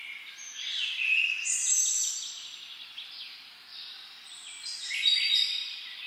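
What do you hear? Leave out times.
Birds singing and chirping in repeated bursts of high phrases, with short lulls between them.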